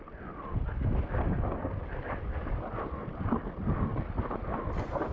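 Wind buffeting the microphone as an e-bike is ridden over rough trail, with frequent knocks and rattles from the bike.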